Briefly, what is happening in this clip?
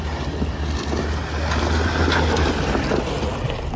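Jeep Wrangler engine running under load on a rough dirt trail, with knocks and rattles over the terrain.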